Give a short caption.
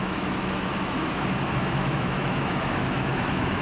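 Steady mechanical drone of a running snack-pellet production line's machinery.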